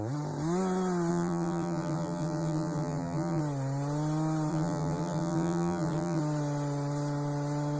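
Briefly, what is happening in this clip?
Echo CS-590 two-stroke chainsaw at full throttle cutting through a log.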